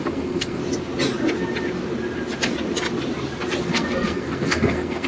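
Gloved hands handling a paper drape and a towel: scattered short rustles and light clicks, over a faint steady hum.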